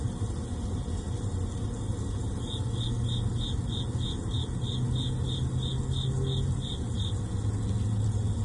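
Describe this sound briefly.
Low steady hum under a faint hiss from an electrolysis rust-removal setup at work.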